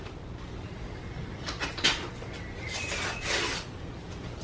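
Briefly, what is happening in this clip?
Paper and packaging rustling and crinkling in short bursts as a present is handled and unwrapped.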